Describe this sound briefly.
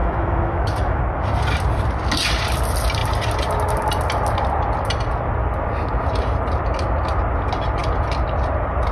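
Raccoon eating dry cat food.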